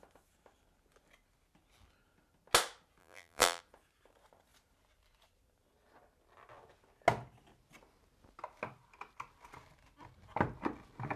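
Two loud, sharp plastic clicks about a second apart, then another click and a run of softer clicks and rattles as the lid of a plastic caravan-style mains hook-up socket is lifted and a plug is pushed into it.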